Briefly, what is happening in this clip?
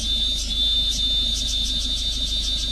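Cicadas buzzing in a steady high pitch.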